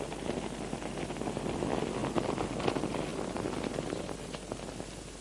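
Rough rushing noise of wind on the camera microphone, crackling, easing into a steady hiss about four and a half seconds in. A brief dropout at the very start.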